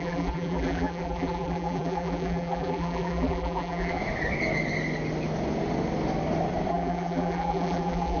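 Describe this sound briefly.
Go-kart engine running hard.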